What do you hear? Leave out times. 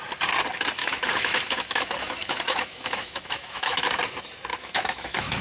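Plastic blister packs on cardboard cards of die-cast toy cars clicking and rustling as a hand flips through them on their peg hooks: a quick, irregular run of clicks.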